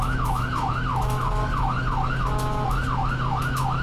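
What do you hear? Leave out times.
An emergency-vehicle siren.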